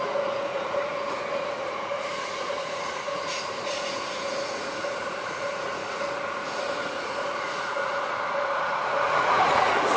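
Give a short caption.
A limited express electric train approaching on the main line.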